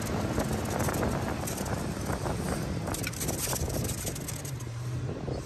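Rear-loading garbage truck's diesel engine running as the truck drives along and pulls up to a stop, with a steady low rumble and a few short knocks.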